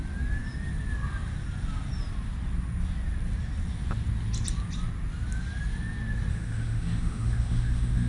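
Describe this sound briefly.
Emergency vehicle siren wailing faintly.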